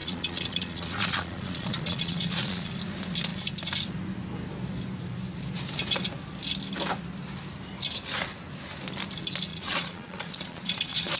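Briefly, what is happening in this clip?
Dry sand-cement chunks crushed and crumbled by hand, giving irregular crunches and cracks, with grit and dust falling into a metal basin.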